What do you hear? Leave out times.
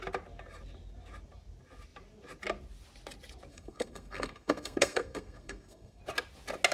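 A screwdriver working screws and hands handling the plastic housing of a Philips Pelican FC6050 handheld vacuum cleaner as it is taken apart: irregular clicks, knocks and scraping of metal on plastic.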